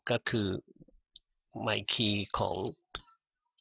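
A man talking in two short phrases, with one sharp click a little after three seconds in.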